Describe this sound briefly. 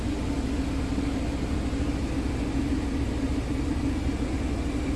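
Scania R tractor unit's diesel engine idling steadily, heard from inside the cab as a constant low rumble.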